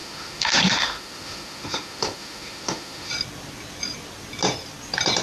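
Light, scattered clicks and taps as handfuls of grated pumpkin are scooped by hand out of a glass bowl and dropped into a plastic bowl, with a short rustle about half a second in and a sharper click near the end.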